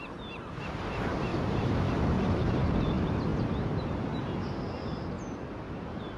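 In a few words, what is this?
ocean waves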